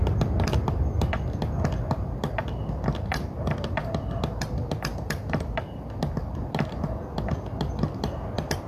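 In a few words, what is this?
clicking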